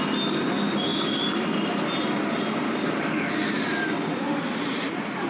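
Marker pen squeaking and scratching on a whiteboard in short strokes, with thin high squeaks in the first second or so and a falling squeak about three seconds in, over a steady background noise.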